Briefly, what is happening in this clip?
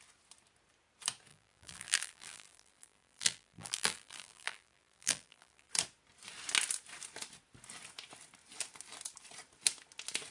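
Green crunchy slime full of small beads being kneaded, squeezed and stretched by hand, giving irregular clusters of sharp crackles and pops.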